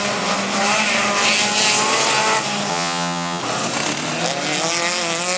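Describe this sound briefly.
Several dirt-track race cars' engines revving hard at the same time, their pitches rising and falling as the drivers accelerate and lift through the bends.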